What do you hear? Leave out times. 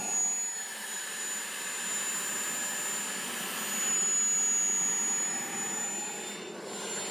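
Model jet turbine engine running.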